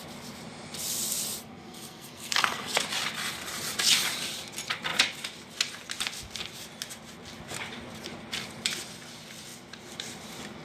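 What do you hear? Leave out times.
A sheet of paper rustling, sliding and crackling on a stone floor as it is folded and the creases are pressed flat by hand, in uneven bursts.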